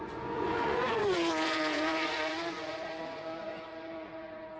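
Senior TT superbike passing flat out: its engine note peaks about a second in and drops sharply in pitch as it goes by, then fades as it goes away, still at high revs.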